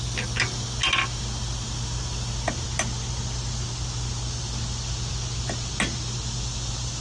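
A hammer knocking on steel at the end mount of a backhoe arm's hydraulic cylinder: a few sharp metallic knocks, the loudest a quick cluster about a second in, with single lighter ones near three seconds and again at six seconds.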